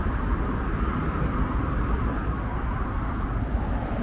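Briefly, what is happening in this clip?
Urban road traffic: a steady rumble of cars on the street, swelling several times as vehicles pass by.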